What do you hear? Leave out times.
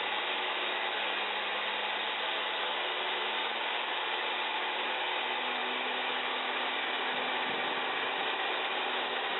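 CMI Hurricane C250 tracked forestry mulcher running under load, its front mulcher head grinding wood and brush into chips: a loud, steady machine noise.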